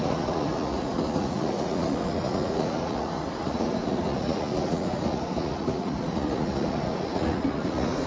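Handheld gas blowtorch burning with a steady, rushing hiss of the flame.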